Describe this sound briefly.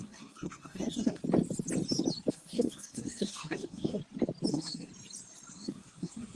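Small birds chirping high and repeatedly.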